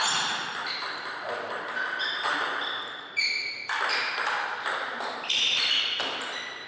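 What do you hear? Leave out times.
Table tennis ball being hit back and forth in rallies, sharp clicks of bat strikes and table bounces, each with a short ringing tail. The clicks come in quick runs broken by short pauses between points.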